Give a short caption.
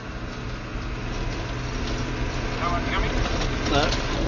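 Four-wheel-drive coach engine running steadily as the coach travels along a gravel road, heard from inside the vehicle.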